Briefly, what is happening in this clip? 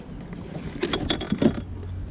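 Steady low rumble of wind on the microphone aboard a kayak on open water.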